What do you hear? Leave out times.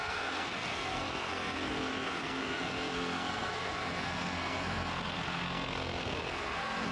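A corded electric cutter running steadily under load as it cuts into the steel main-chain sprocket on the conveyor's head shaft.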